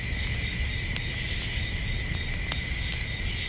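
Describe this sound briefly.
Crickets chirring steadily at a high pitch over a low rumble, with scattered faint clicks.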